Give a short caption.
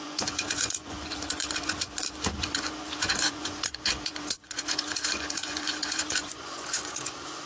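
Metal parts of a bench drill's cast-iron head clinking, tapping and rattling in short irregular bursts as the spindle and chuck assembly is handled and fitted by hand.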